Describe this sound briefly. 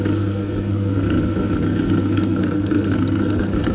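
Pottery wheel motor humming steadily as the wheel spins a wet-clay bowl being thrown.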